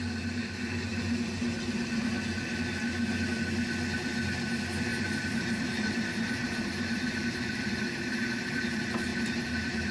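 Restored 1940s Walker-Turner 900 bench drill press running at its slowest belt speed, a steady motor-and-pulley hum, while the bit bores through a strip of wood. The run tests a MuggyWeld brazing repair on the slow-speed pulley.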